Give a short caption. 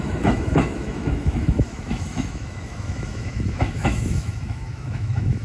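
A JR Central 213 series two-car electric train pulling away from the platform, with a low running rumble and its wheels clicking over rail joints.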